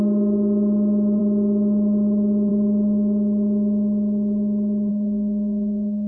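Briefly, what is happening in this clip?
A 26-inch Paiste Symphonic Gong sounding a sustained low tone with a stack of overtones. It is being played with the 'super ball' friction technique: a rubber-tipped mallet with rosin on it, here a latex glove fingertip over a mallet head on a skewer, rubbed across the gong face. The tone holds steady.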